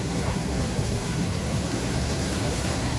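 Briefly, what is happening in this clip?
Steady low rumble of heavy truck engines running, with an even noisy hiss over it.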